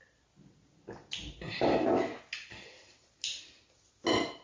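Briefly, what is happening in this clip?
Close-miked eating sounds.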